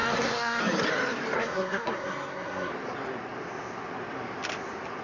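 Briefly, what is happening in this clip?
Radio-controlled monster trucks racing on a dirt track: motor whine and tyres churning through dirt over a steady hiss, with a few sharp knocks as they land jumps.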